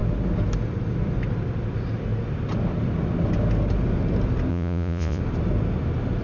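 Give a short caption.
A Land Rover heard from inside the cabin as it creeps down a snowy lane under hill descent control, its engine a steady low hum over the tyre noise. A few short buzzing bursts come from the ABS and traction control working the brakes on the snow.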